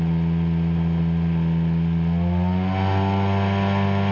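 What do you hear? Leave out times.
Desert Aircraft DA-100 twin-cylinder two-stroke petrol engine and propeller of a 40% scale RC Super Cub float plane running in flight, heard close up from on board.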